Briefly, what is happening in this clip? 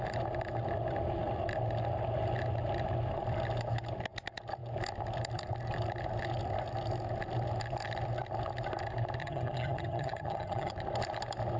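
Mountain bike ridden along a dirt singletrack, recorded by a camera mounted on the bike.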